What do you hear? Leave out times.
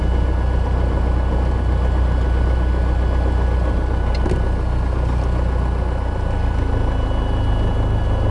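Robin DR400 light aircraft's piston engine running at low taxiing power, a steady drone heard from inside the cockpit.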